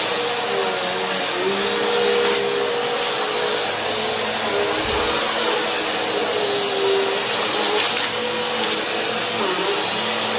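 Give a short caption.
Bissell upright bagless vacuum cleaner running steadily as it is pushed back and forth over carpet: a continuous motor drone with a thin high whine, its pitch wavering slightly with the strokes.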